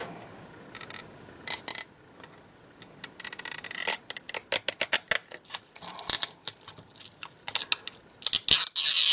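Adhesive film crackling and tearing as it is peeled off an iPhone 6 Plus's metal plate: irregular runs of sharp crackles, with a longer tearing rasp near the end.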